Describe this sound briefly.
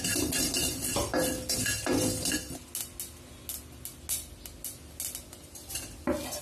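A wooden spatula and spoon stir and scrape dry seeds and spice powders around a nonstick pot, with repeated knocks and scrapes against the pan. The spices are being dry-roasted without oil.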